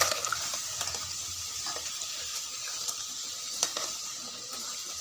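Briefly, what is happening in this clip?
Nimki dough pieces deep-frying in hot oil in a metal wok, with a steady sizzle.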